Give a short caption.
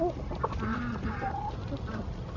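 A flock of backyard hens clucking close by: many short clucks and calls overlapping.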